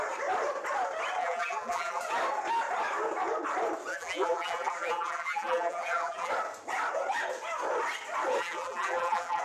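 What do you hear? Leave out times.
A pack of dogs barking and yelping over one another without a break, a dense, loud chorus.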